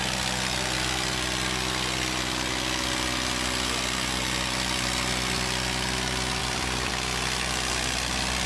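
Ford 4000 tractor engine running at a steady speed: a loud, even drone that holds one pitch throughout.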